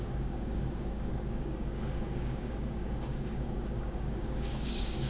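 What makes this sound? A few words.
pen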